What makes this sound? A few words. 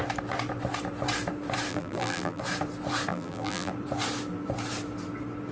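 knife scraping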